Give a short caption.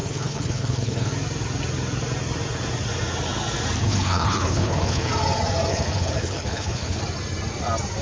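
Steady low drone of a motor vehicle's engine.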